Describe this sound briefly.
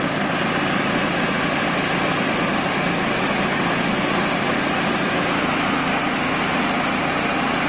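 Woodland Mills band sawmill's gasoline engine running steadily at throttle while its band blade cuts lengthwise through a log.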